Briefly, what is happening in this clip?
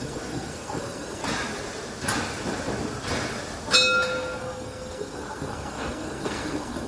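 Narrow-gauge steam train of the Molli railway running along street track close by.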